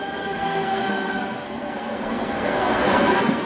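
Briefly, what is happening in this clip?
ČD class 471 CityElefant double-deck electric unit passing close by, whining in several steady tones, with wheels clicking over the rail joints as the cars go past.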